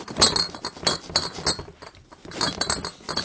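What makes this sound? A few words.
glass bottles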